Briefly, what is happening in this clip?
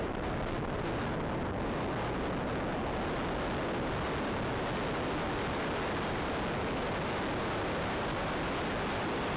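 Steady, loud rush of wind on the microphone of a camera riding on a mountain bike descending a gravel road, mixed with the tyres rolling over the loose surface.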